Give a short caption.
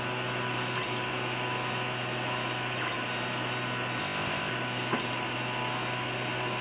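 Steady electrical hum from a powered-up Prusa i3 3D printer standing still.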